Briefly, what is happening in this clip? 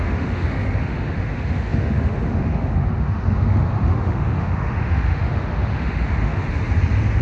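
Train passing.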